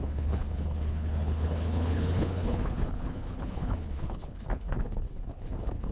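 Safari truck's engine running with a steady low drone as the open-sided truck drives along, with wind on the microphone. The drone drops off about two and a half seconds in, and a few knocks follow near the middle.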